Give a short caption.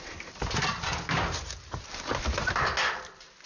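A hand rummaging through dry leaf litter, which rustles and crackles, with scrapes and knocks from a lifted sheet of cover.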